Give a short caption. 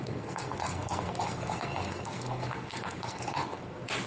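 A hand squishing and slapping a thick, coarse rice and chana dal batter around a bowl to mix in the spices, with irregular soft wet smacks and light clicks.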